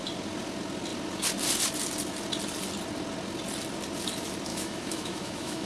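Scattered clicks and light rattles of a metal microphone scissor-arm stand being handled and fitted, with one sharper click a little under one and a half seconds in, over a steady background hum.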